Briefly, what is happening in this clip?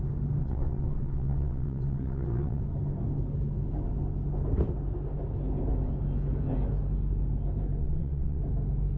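Electric metro train running on an elevated track, heard from inside the car: a steady low drone with a faint motor whine that slides in pitch.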